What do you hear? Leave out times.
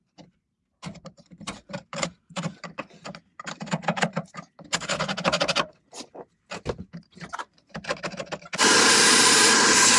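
Chisel and razor blade scraping old gasket material off a boat engine's exhaust manifold, in runs of rapid rasping strokes with pauses between.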